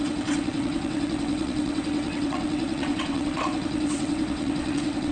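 A steady low machine hum, with a handful of short, sharp clicks and taps spread about a second apart as the e-bike hub motor's cable is pulled through its axle.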